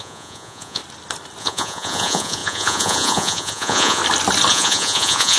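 Fish pieces frying in hot oil in a pan, sizzling and crackling, faint at first and growing louder after about a second and a half. Scattered light clicks and taps of a spatula turning the fish.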